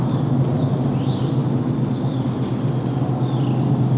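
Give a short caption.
Evening insect chorus, a steady high buzz.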